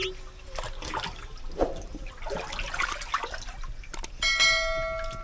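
Hands splashing and sloshing in a shallow creek pool while groping among the rocks for shrimp, with irregular splashes and knocks. About four and a half seconds in, a clear ringing tone like a bell sounds for about a second and a half.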